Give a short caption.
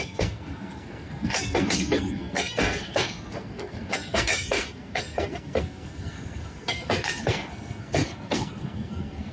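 Loaded freight wagons, grain hoppers and container cars, rolling slowly past, their wheels clacking irregularly over the rail joints.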